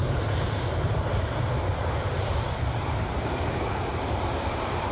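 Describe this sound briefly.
Boeing 757-300's jet engines spooling up for takeoff.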